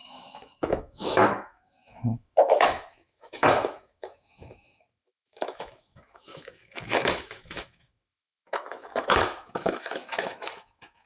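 Cardboard blaster boxes of trading cards being shifted and set down, a series of separate scuffs and knocks. Near the end comes a longer run of ripping and crinkling as a box is torn open.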